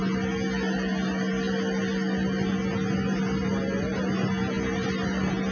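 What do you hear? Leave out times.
Motorboat engine running at a steady speed: a constant hum under an even rushing noise.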